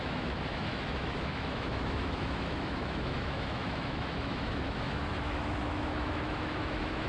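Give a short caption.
Sport motorcycle engine running at steady road speed, its note drifting slightly up and down, under heavy wind noise on the microphone.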